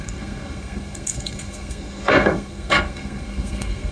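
Two light clicks of small hand tools, tweezers and a flux syringe, being handled and set down on the bench. The first comes a bit over two seconds in and the second about half a second later, over a faint steady hum.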